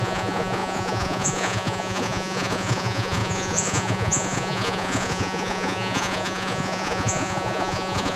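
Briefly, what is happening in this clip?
Outdoor ambience.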